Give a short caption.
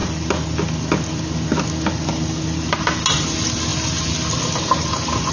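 Chopped garlic sizzling as it fries in hot oil in a metal pot, stirred with a wooden spoon that taps and scrapes against the pot.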